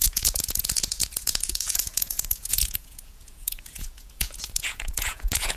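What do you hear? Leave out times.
Fast, crackly scratching and tapping of fingertips on and around a microphone's mesh grille, close up.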